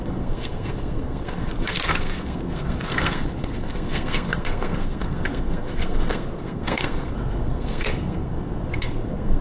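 Sheets of paper rustling and crinkling as they are handled and leafed through, in short scattered crackles.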